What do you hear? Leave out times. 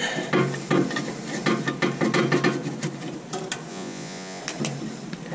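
Hand tool working on the sheet-metal burner assembly inside a gas-fired steam boiler: irregular runs of short metal clicks and knocks, bunched into quick clusters a few times.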